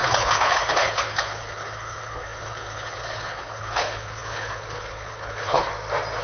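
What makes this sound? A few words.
excavator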